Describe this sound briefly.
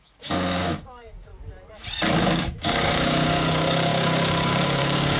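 Cordless drill running into the timber rafters overhead in four bursts.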